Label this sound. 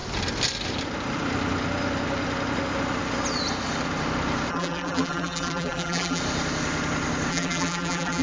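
pump engine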